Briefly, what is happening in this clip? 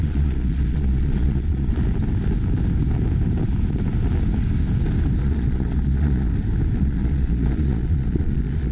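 Steady low rumble of a car driving at speed, with wind buffeting the microphone over the tyre and road noise.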